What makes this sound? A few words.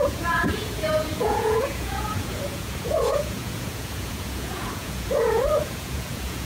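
cat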